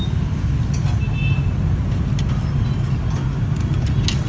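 Steady low rumble of street traffic, with a few light clicks and clinks scattered through it.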